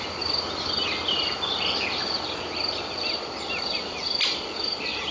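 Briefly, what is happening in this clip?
Forest brook ambience: a faint steady trickle of water under a high note that pulses evenly throughout.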